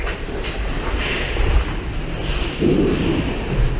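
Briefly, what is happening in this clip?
Movement noise from a player walking through a building in airsoft gear: footsteps and equipment rustling.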